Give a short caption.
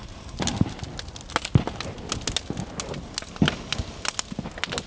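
Bonfire of wooden pallets crackling, with irregular sharp pops and a few louder cracks that carry a low thud.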